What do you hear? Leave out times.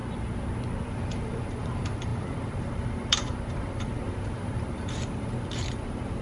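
Hand ratchet wrench clicking in short, irregular strokes as a bolt is worked at a car's wheel hub and brake, with an occasional metal tool clink.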